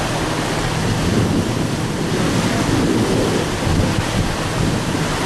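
Wind buffeting the microphone on the deck of the moving ferry Queen of Oak Bay, over the rush of the sea and the ship's steady low engine hum, gusting a little harder about two and a half to three and a half seconds in.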